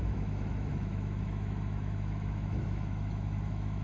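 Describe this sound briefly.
Kubota BX25D compact tractor's three-cylinder diesel engine running steadily while the front loader is worked.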